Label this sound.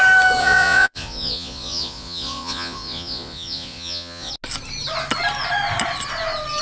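rooster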